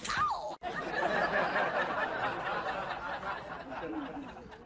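People laughing and chattering over one another, after a brief sliding squeal in the first second.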